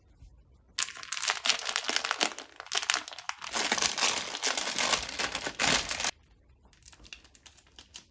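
Aluminium foil tray set down on an induction cooktop with a brief knock. Then a plastic pouch of motsu in sauce crinkles loudly for about five seconds as it is squeezed out, stopping abruptly. Fainter rustling near the end.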